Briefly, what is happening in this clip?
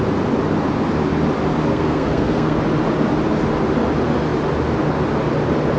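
Box fan running: a steady rush of air with a low hum that wavers slightly in pitch.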